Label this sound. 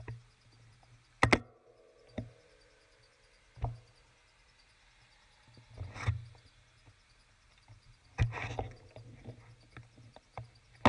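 camera knocks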